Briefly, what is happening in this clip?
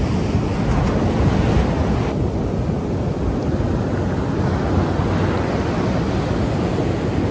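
Ocean surf breaking and washing up a sand beach, a steady rush of waves with wind on the microphone.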